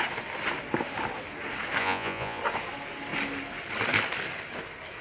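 Cardboard shipping box being opened by hand: a series of short scrapes and rustles as the flaps are handled and the bubble-wrapped contents shift inside.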